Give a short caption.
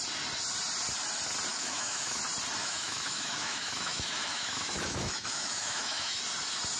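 Laser cutter cutting stainless steel sheet, its assist gas jetting from the cutting nozzle with a loud, steady hiss.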